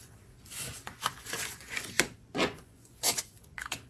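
Paper dollar bills handled and slid into a binder's cash envelope, heard as a series of short, faint paper rustles.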